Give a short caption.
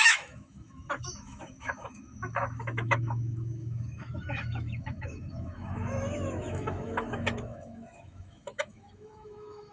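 Bantam chickens clucking softly while pecking at feed, with scattered sharp taps and clicks throughout.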